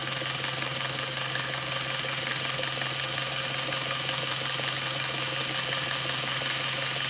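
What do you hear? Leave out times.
LEGO Technic electric motor running steadily, driving a train of plastic Technic gears, with a continuous whir and whine from the motor and the meshing gear teeth.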